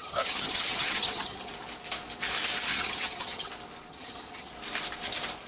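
Paper burger wrapper rustling and crinkling as hands handle a hamburger, in several short spells, over a faint steady hum.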